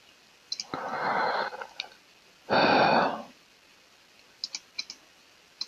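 A person breathing out into a close microphone, a faint breath about a second in and a louder sigh-like exhale about three seconds in, with a few scattered light clicks.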